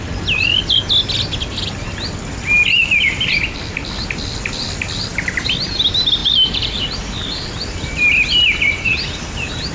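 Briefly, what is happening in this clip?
Birdsong.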